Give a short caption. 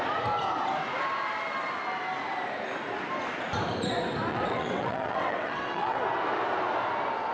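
Basketball dribbled on a hardwood gym floor, with a steady din of crowd and player voices echoing around the gym.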